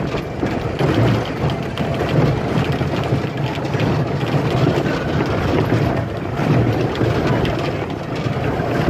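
Mine train roller coaster running along its steel track: a steady rumble of wheels with fine clatter through the ride.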